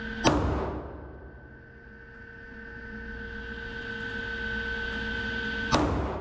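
Two 9mm pistol shots about five and a half seconds apart, each ringing off the walls of an indoor range, over a steady hum.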